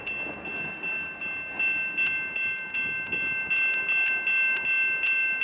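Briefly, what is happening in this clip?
Railroad crossing bell ringing in rapid, steady strokes while the last covered hopper cars of a freight train rumble and click over the crossing and roll away.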